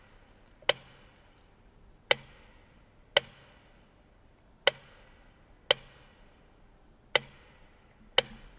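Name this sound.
clicks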